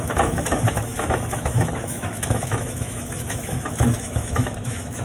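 A hand sanding pad with 3000-grit sandpaper rubbed back and forth over a wet plastic headlight lens: a quick, uneven run of scratchy strokes, several a second. It is the first sanding step of restoring a hazed headlight.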